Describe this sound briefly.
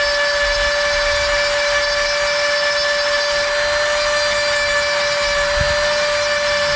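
Handheld rotary tool running at a steady high-pitched whine, its grinding stone grinding down the ridges inside a PVC pipe fitting to make the bore straight.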